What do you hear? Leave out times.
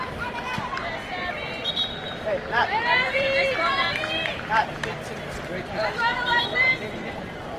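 Voices shouting calls on a soccer field in repeated bursts with short pauses, over faint background chatter.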